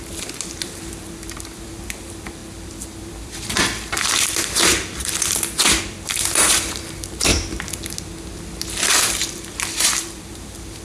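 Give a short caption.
Hands kneading, squeezing and stretching a thick batch of store-bought slime mixed with clay and makeup, giving irregular sticky clicks, pops and crackles as it is pressed and pulled.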